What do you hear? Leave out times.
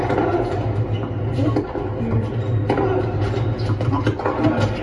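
Indistinct voices and crowd chatter from a televised college tennis match, heard through a TV speaker, with a steady low hum and a few short sharp clicks.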